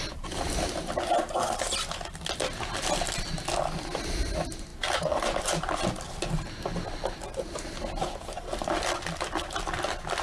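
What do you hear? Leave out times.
Plastic shrink-wrap crinkling and tearing as a cardboard box of baseball cards is unwrapped and its flap pulled open. The sounds are faint, with small irregular crackles and rustles throughout.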